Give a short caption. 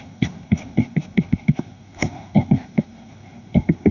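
Stylus tapping and stroking on a tablet screen while writing characters by hand.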